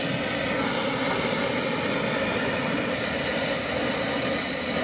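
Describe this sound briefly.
Oxy-fuel brazing torch flame hissing steadily while copper refrigerant tubing at a freezer compressor is brazed.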